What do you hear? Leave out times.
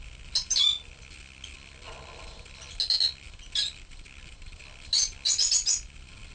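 Rosy-faced lovebirds giving short, high chirps one at a time.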